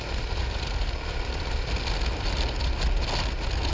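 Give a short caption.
Piaggio MP3 500 scooter on the move: engine and road noise under heavy wind buffeting on the microphone.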